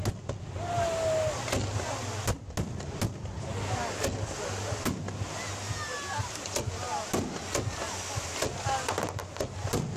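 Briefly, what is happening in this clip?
Aerial fireworks display.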